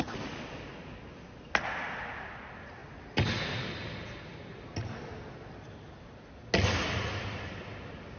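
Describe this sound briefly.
Honor guard drill.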